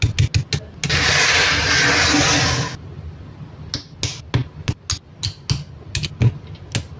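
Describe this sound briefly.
Plastic model kit parts being handled and snapped together: a dense run of sharp clicks and taps.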